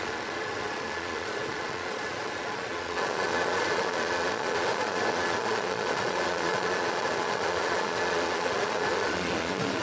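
Steady machine hum with several steady tones, like ventilation fans and air-handling equipment running in an indoor grow room; it steps up a little in level about two and a half seconds in.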